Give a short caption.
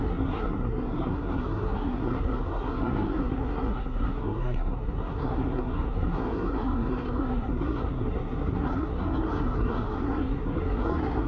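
Steady, loud wind rushing over the microphone of a handlebar-mounted camera on a road bike riding at speed.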